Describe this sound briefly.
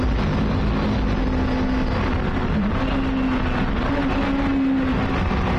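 Singer Chamois race car's rear-mounted all-aluminium four-cylinder engine running hard, heard loud from inside the cabin. Its pitch climbs steadily and drops sharply a few times as the car goes through the lap.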